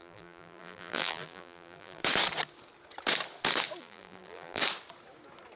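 Several shotguns firing a volley at pigeons on the wing: about seven sharp shots in under four seconds, some in quick pairs.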